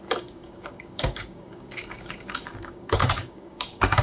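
Computer keyboard keystrokes, faint and irregular, with a quick run of several keys about three seconds in.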